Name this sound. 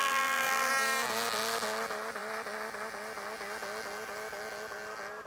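snowmobile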